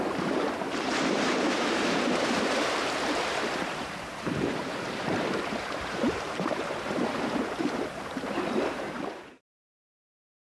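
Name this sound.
ocean waves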